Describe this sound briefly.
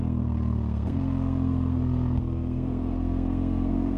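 Honda Africa Twin CRF1100L's 1084 cc 270° parallel-twin running through its stock exhaust while riding. The engine note climbs and falls continuously.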